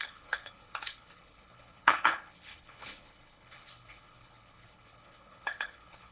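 A steel spoon clinking and scraping against metal bowls as gram flour is scooped and tipped from one bowl into another, in scattered light knocks with one louder knock about two seconds in. A steady high-pitched trill sits behind it.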